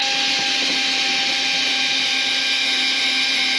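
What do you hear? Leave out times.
Cordless power driver spinning off an 8 mm nut from a stud: two short bursts.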